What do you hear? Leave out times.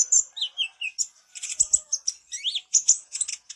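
Male Van Hasselt's sunbird (konin, 'kolibri ninja') singing a fast, chattering run of high-pitched chips mixed with short rising and falling notes, almost without pause.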